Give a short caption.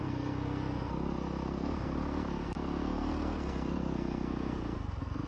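Dirt bike engine heard from on the bike while riding a rough trail, the revs rising and falling with the throttle.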